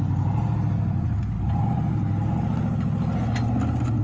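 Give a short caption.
Competition off-road truck engine running at high revs, the pitch wavering up and down as the throttle is worked.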